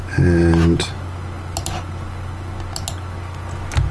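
Computer mouse clicking: two quick pairs of clicks about a second apart, then keyboard keys start tapping near the end.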